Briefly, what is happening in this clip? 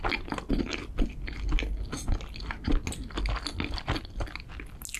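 Close-miked eating of a banana Nutella doughnut: biting and chewing, a dense run of short sharp mouth sounds throughout.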